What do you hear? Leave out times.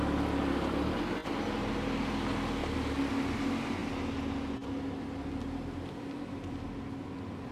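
Saab 9-3 Viggen's turbocharged 2.3-litre four-cylinder running through a Saab-Sport stainless exhaust with a 3-inch downpipe.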